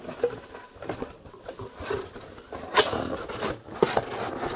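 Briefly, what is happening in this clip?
Cardboard Loot Crate box being handled and folded by hand: irregular rustling and scraping of the cardboard, with a scatter of sharp taps and clicks as the flaps are bent and pushed into place.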